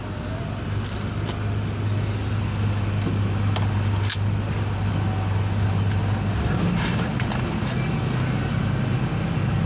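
Steady low hum of a running engine, with one sharp click about four seconds in.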